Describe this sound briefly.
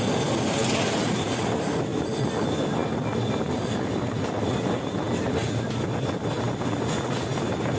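Motorised bamboo train (norry) running along the railway track: a steady, loud rumble of its engine and its wheels on the rails.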